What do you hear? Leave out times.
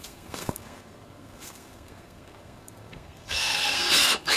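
Cordless drill driving a screw into a wooden window sill.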